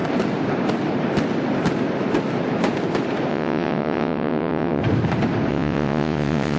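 Demolition explosive charges firing in a rapid string inside a building: a loud, unbroken crackle of blasts, with sharper reports standing out about twice a second.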